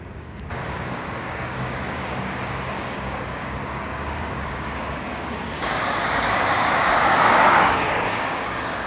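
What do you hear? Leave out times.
Street traffic noise with a car passing close by.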